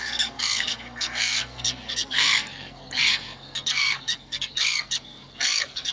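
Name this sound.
gull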